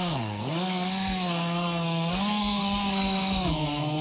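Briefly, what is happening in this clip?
Two-stroke gas chainsaw running at high revs while cross-cutting a log. Its engine note sags each time the chain bites into the wood and climbs again as it frees, several times over.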